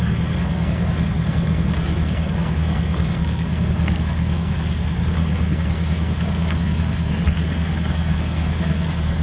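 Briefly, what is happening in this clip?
Bass boat's outboard motor idling steadily.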